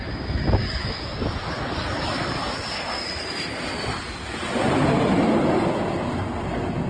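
F/A-18 Super Hornet's jet engines with a high whine as it comes in over the carrier deck. About four and a half seconds in, the engine noise rises to its loudest as the jet touches down and is caught by the arresting wire.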